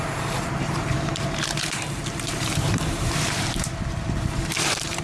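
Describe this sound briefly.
Dry fallen palm frond rustling and scraping as it is grabbed by a gloved hand and dragged over grass, over the steady hum of an idling Toro Workman utility vehicle.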